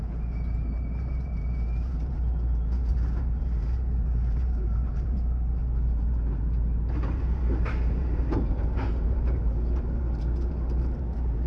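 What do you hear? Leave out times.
JR West 521 series electric train heard from inside its front car, running slowly with a steady low rumble and hum as it brakes along a platform.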